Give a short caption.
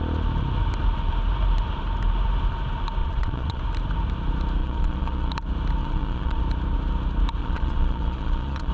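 Motorcycle engine heard from the rider's seat while riding on a wet road.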